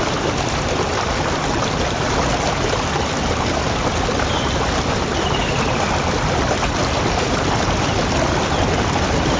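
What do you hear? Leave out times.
Waterfall: a steady, even rush of falling water with no breaks.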